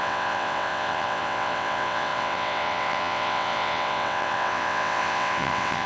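Handheld electric heat gun running steadily: an even rush of blown air with a thin steady whine from its fan motor.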